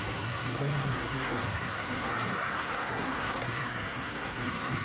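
G-scale model locomotive running steadily along the track with a continuous engine-like hum.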